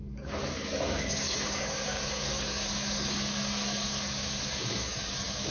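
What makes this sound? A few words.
shower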